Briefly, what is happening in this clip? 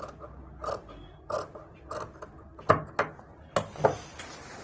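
Scissors snipping cloth: a run of irregular sharp clicks.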